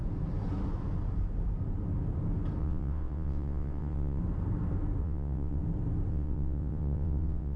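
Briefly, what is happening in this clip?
Car engine and tyre road noise heard from inside the cabin while driving: a steady low rumble.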